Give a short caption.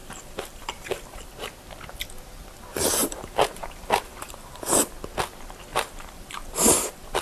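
Close-miked chewing of spicy boneless chicken feet and noodles.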